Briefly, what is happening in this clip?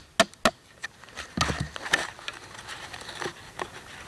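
Hatchet chopping wood, pointing the ends of wooden stakes against a log block.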